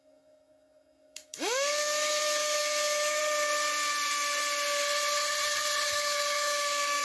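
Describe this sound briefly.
Small high-speed drone DC motor spinning a plastic propeller off a supercapacitor, running with a steady high whine.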